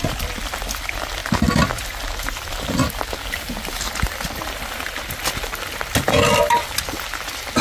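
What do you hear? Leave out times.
Light rain pattering steadily.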